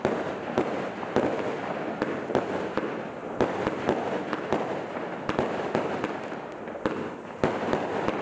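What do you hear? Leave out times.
Standard Fireworks Beefeater 54-shot firework cake firing: a rapid, unbroken run of shells bursting, many sharp bangs in quick succession with crackling between them.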